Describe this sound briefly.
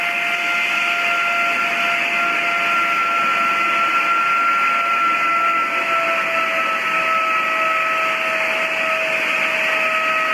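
Wolf 12-VR 12-inch ceiling blaster with vacuum blast recovery running against a concrete ceiling: a steady loud hiss of blasting and suction with a whine in it that sags slightly in pitch now and then.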